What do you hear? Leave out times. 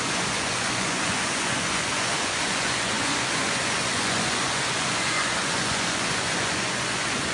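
Underground waterfall inside a cave, water falling and splashing onto rock with a steady, unbroken rush.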